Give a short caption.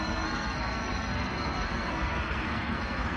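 Steady background rumble and hiss of a busy railway station yard and surrounding city traffic.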